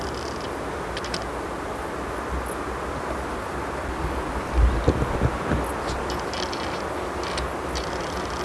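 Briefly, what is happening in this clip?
Nikkor 200-500mm f/5.6 lens's autofocus motor whirring in several short high-pitched buzzing bursts as it drives focus, over a faint steady outdoor background. It is loud enough to be picked up by the shotgun microphone, a noise the owner links to F-mount lenses focusing on a Nikon Z-mount camera.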